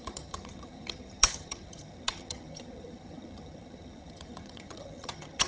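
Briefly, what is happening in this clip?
Computer keyboard typing: irregular, scattered keystrokes with pauses between short runs, over a steady faint background hum.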